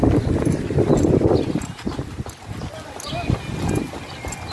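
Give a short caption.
BMX bike rolling and clattering on concrete.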